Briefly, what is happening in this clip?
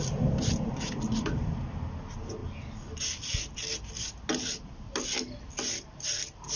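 Hand sanding of a metal flower stand.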